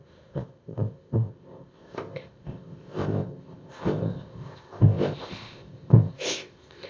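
Dull wooden knocks and taps from hands working a wooden blending board, pressing merino roving down into its carding cloth, about a dozen scattered knocks. Near the end comes a short rustling hiss as a tuft of roving is pulled apart.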